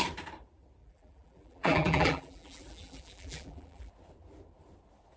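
Hand-handling noises: two short knocks or rubs, then a louder scuffing rub about one and a half seconds in, followed by faint rustling.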